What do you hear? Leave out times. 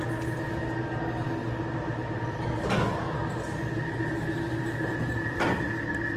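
Otis hydraulic elevator running with a steady mechanical hum and its sliding doors working.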